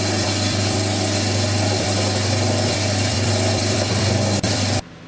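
Benchtop drill press running steadily with a low hum, its bit boring a pin hole into a wooden parang handle; it stops abruptly about four and a half seconds in.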